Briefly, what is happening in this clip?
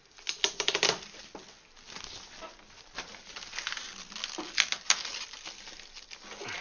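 Plastic wrapping crinkling and tearing as protective film and tape are peeled off a new microwave oven and a clear plastic bag of papers is handled. The crinkling is irregular.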